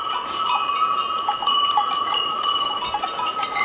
Patmos, Liginou, Griechenland - Weide Ziegen 01
Ein Künstlerfreund von mir hat bis 2010 hier ein Freiluftatelier.
Ziegen, Glocken, Furzen.
Patmos, Greece